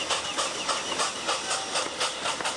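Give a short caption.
Ravenglass and Eskdale Railway 15-inch-gauge steam locomotive pulling away, its exhaust beats quickening steadily.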